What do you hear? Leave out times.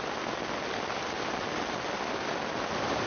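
Heavy rain falling steadily on grass, puddles and foliage: a dense, even downpour.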